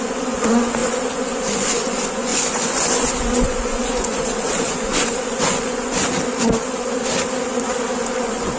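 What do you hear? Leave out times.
Honeybees buzzing around an opened hive in a steady hum. Scattered knocks and rustles come from hive boxes and covers being handled.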